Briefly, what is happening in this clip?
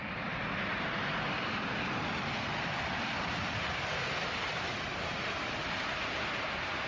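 A Boeing 747-8 freighter's four GE GEnx jet engines in reverse thrust during the landing roll-out.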